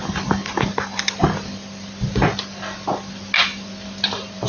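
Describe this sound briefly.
Scattered clicks and knocks from handling a plastic gold pan and the phone filming it.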